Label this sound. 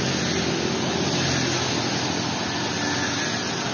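rain and traffic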